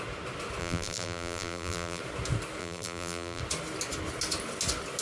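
Metal motherboard standoffs being fitted by hand into the floor of a steel PC case: scattered small metallic clicks and taps with a few dull knocks, over a steady faint hum.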